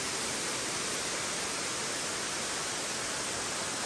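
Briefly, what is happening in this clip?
Forest stream rushing over rocks in small cascades.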